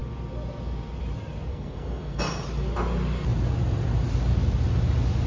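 Low rumble of a vehicle engine, growing louder and steadier from about halfway through, with two short clinks a little before.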